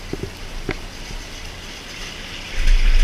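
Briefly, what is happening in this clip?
Garaventa-CTEC six-place detachable chairlift passing a tower.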